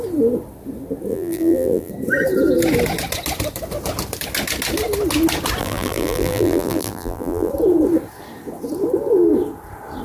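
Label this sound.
pigeon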